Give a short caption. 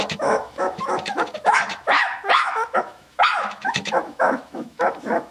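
A litter of two-week-old Tibetan Mastiff puppies crying, many short high whines and squeals overlapping one another.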